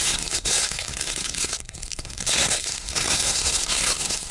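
Plastic packaging crinkling and rustling as it is handled and pulled open, in uneven bursts with the loudest a little past halfway.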